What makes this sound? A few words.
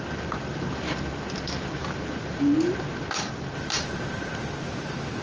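cable connector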